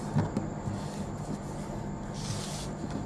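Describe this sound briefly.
A sheet of paper being folded by hand on a table.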